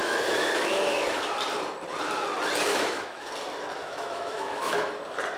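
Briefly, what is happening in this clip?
Spyker KAT 3D-printed 1/12-scale RC tracked dump truck driving: its drive motors and geared 3D-printed tracks whine, the pitch rising and falling as the throttle changes.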